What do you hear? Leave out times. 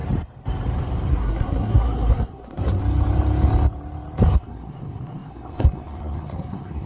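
Motorcycle riding in traffic: wind buffeting the microphone loudly over the engine.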